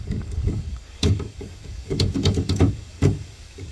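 A key clicking and rattling as it is worked in the rear lock of a 1971 Plymouth station wagon: a string of irregular sharp clicks.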